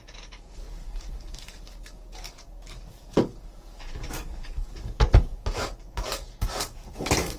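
Hands handling sealed trading-card boxes on a tabletop: a run of short clicks, taps and knocks, sparse at first and coming more often in the second half as a box is picked up.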